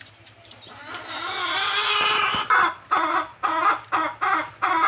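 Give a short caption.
A chicken calling.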